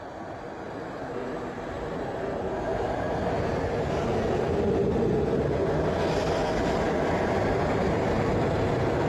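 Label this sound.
noise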